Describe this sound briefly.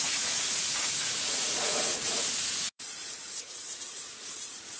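Cordless electric pressure washer spraying a high-pressure water jet: a steady hiss.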